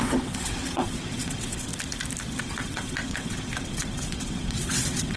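A spoon stirring a creamy face-mask mixture in a small glass bowl: faint, irregular clicks and taps of the spoon against the glass.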